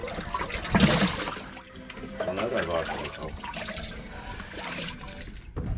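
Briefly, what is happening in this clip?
Water sloshing and splashing in a boat's fish hatch as a caught fish is handled in it, with voices over it.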